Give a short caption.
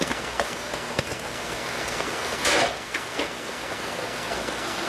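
Minced meat sizzling in a pot on the stove as chopped chilies, herbs and onion are tipped in from a plate.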